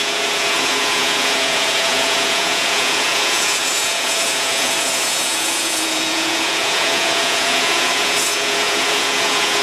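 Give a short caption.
A table saw and a vacuum cleaner running together.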